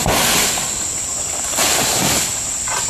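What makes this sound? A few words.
harvesting sickle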